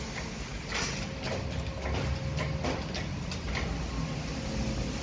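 Hydraulic jack of a steel drum lifter being hand-pumped to raise a loaded 55-gallon drum, with a few clicks and knocks from the pump handle and frame at uneven intervals over a low steady hum.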